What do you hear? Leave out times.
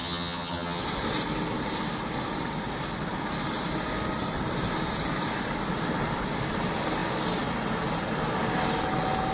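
Air-ambulance helicopter with a ducted Fenestron tail rotor running on a rooftop helipad.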